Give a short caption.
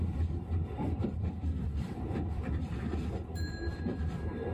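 Sapporo streetcar M100-type car running, heard from inside: a steady rumble of motors and wheels on the rails.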